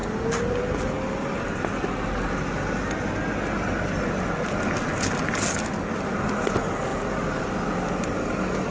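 Steady rush of wind over the microphone and tyre noise while riding an electric scooter over paved road. A faint rising whine comes in about half a second in, and a few light clicks follow.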